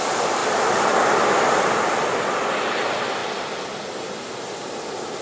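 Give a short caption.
Ocean surf: waves breaking and rushing onto the shore.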